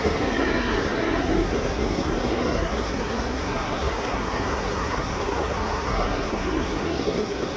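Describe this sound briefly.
Boeing 777-200ER's twin jet engines at taxi power as the airliner rolls past: a steady rush of engine noise with faint held tones.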